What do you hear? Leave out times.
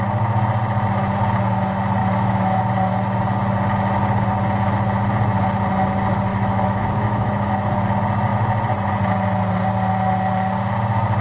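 Multirotor drone's electric motors and propellers humming steadily, picked up by the camera mounted on the drone.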